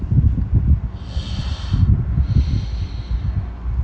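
A person breathing close to a phone's microphone, heard as uneven low rumbling puffs, with two hissing breaths: one a little over a second in and another around three seconds in.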